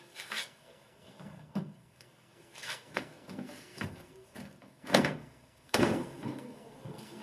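Washing machine's plastic detergent drawer being slid and pulled out: a series of scrapes and sharp clunks, the loudest a little after four and a half seconds in and another about a second later.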